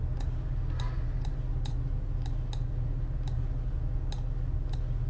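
A computer mouse clicking about ten times at an uneven pace while the view is dragged around, over a steady low hum.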